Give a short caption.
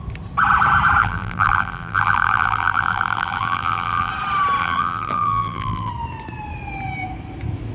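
Emergency vehicle siren: a short rising whoop.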